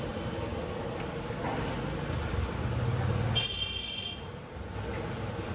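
Potato chops deep-frying in a large karahi of hot oil: a steady sizzle over a low rumble. A brief high-pitched tone sounds about three seconds in.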